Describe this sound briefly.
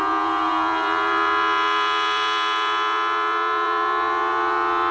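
Homemade miniature Thunderbolt-style siren with a 4-5 port rotor, supercharged by an air-mattress blower.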